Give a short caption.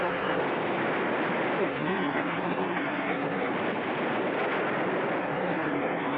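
Dense, continuous battle gunfire, a steady unbroken roar without separate shots standing out, on an old narrow-band film soundtrack.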